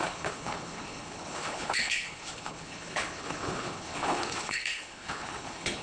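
A string of light, sharp clicks and taps, spaced about half a second to a second apart, with no steady sound between them.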